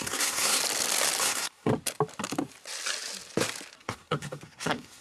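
Plastic packaging crinkling and rustling for about two seconds, then a string of knocks and clunks as packaged food, cans and bottles are handled and set down, stopping about four and a half seconds in.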